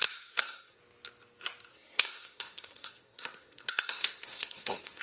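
Cutting pliers snipping at a plastic connector in an IP phone: a string of sharp clicks and snaps at uneven spacing, the loudest about a quarter second in and just after two seconds.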